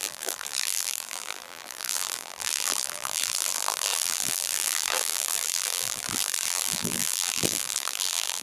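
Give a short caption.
Footsteps crunching through dry grass and dead leaves.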